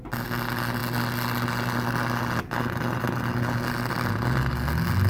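MIG welder arc crackling and sizzling steadily as a washer is welded onto a steel bracket, with a brief break in the arc about halfway through. A low hum runs underneath and grows louder near the end.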